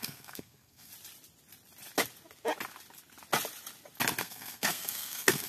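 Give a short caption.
Long-pole sickle hacking and tearing at oil palm fronds: irregular sharp cracks and crunches, with the fronds crackling and rustling as they are pulled.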